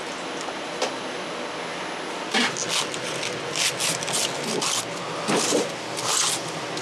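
A julienne peeler being drawn in short, scraping strokes, a few each second, starting about two and a half seconds in over a steady room hum.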